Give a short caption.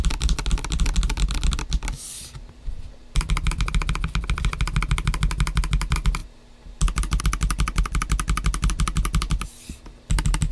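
Fast typing on a stock, unmodified GAS67 mechanical keyboard fitted with Akko Starfish switches and Terra PBT dye-sub keycaps.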